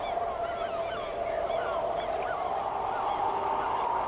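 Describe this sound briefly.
A single horn-like tone held steadily throughout.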